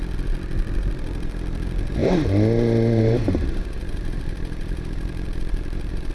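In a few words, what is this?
motorcycle engine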